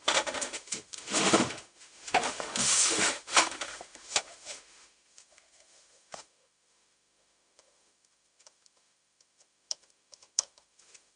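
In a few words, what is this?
handling noise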